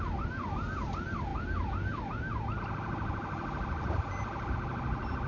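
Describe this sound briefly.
Police car siren.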